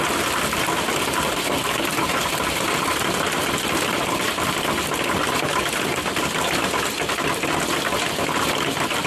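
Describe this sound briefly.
Heavy hail pelting down: a dense, continuous clatter of large hailstones striking the roof overhead and the ground.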